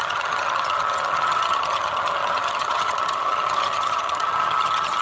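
Model freight train cars rolling past close by, their wheels clicking rapidly over the rail joints above a steady whine.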